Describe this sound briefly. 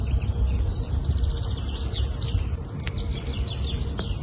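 Wood fire crackling in an open fire pit, with a few sharp pops, while songbirds sing quick chirps and trills.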